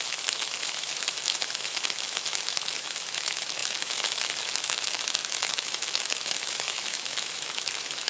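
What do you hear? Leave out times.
Steady rain falling on the sea: an even hiss of many small drops hitting the water, unchanging throughout.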